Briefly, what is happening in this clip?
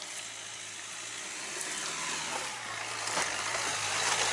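Dacia Duster driving up a muddy rutted slope, its engine running under load.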